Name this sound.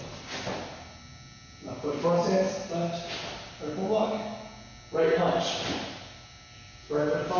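man's voice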